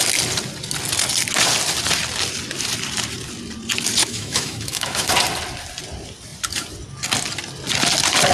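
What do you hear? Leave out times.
Grapevine leaves and shoots rustling and crackling in irregular bursts as the vine is handled and stripped by hand during pruning, with a few sharp clicks.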